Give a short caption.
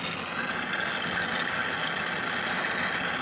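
Jeweller's soldering torch flame hissing steadily while sterling silver is heated for hard soldering.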